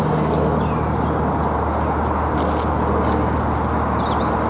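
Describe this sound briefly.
A hand brushing soil over planted garlic cloves, giving a few brief scratchy rustles, with faint bird chirps and a steady low hum in the background.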